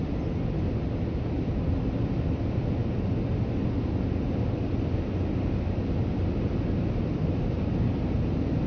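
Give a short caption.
Steady road and engine noise inside a moving car's cabin. A few brief clicks.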